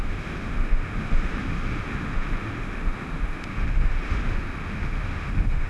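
Wind rushing over a rider-mounted camera's microphone as the horse gallops across a grass field, with irregular low thumps underneath.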